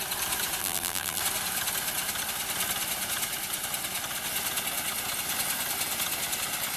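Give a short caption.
Engine of a walk-behind rice reaper running steadily as the machine cuts its way through standing rice.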